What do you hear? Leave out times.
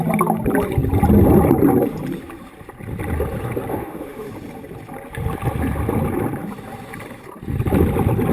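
Scuba regulator exhaust heard underwater.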